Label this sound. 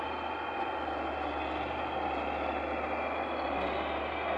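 diesel engine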